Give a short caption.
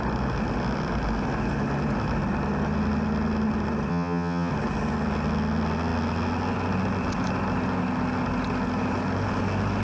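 Motorcycle engine running at riding speed over a steady rush of wind.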